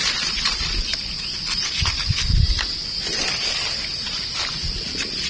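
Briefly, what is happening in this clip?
Dry eucalyptus leaf litter crackling and rustling as gloved hands pick mushrooms out of it and handle them.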